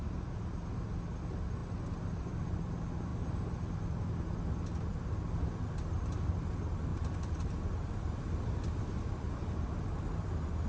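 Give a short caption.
1970 Volkswagen Beetle driving on the road: its air-cooled flat-four engine running steadily under way, mixed with road and wind noise.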